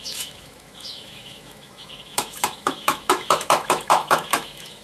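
A quick run of about a dozen sharp clicks and pops, about five a second, starting about two seconds in and lasting a little over two seconds, while catfish pellets are spooned from a plastic cup into a water drum full of feeding catfish.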